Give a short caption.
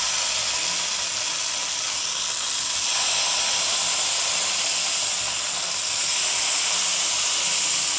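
Masala-coated seer fish steaks sizzling on a hot, lightly oiled flat iron tava as they are laid down one by one.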